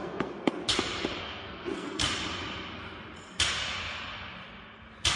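Barbell loaded with bumper plates hitting the gym floor as the reps go on: four heavy thuds about one and a half seconds apart, each ringing out in the room, the last two loudest.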